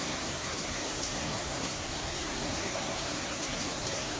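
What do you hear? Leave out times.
Steady rain falling on a wet paved road and curb, a constant hiss with scattered sharper ticks of single drops.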